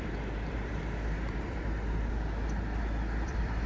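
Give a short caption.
A small dog whimpering.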